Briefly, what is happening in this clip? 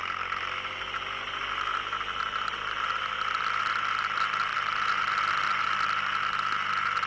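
Can-Am Spyder three-wheeler's engine running at road speed, its pitch rising and falling, under steady wind and road noise.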